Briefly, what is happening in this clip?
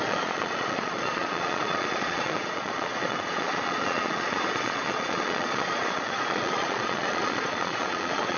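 Steady in-flight aircraft engine and airflow noise: a constant rush with a steady whine and a fainter tone that wavers slowly up and down.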